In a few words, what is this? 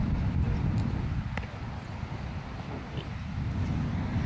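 baseball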